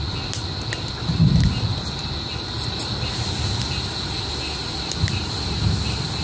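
Crickets chirring steadily, with scattered sharp crackles and pops from a burning hollow tree stump throwing sparks. A brief low rumble about a second in is the loudest moment.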